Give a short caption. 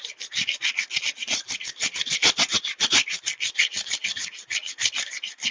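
Wet abrasive paper wrapped on a ruler, rubbed in quick back-and-forth strokes along a steel scissor blade to sharpen it: a dense, steady scraping.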